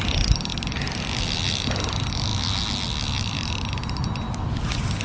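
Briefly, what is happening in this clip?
Spinning fishing reel being cranked to retrieve line, its gears giving a fine, rapid clicking.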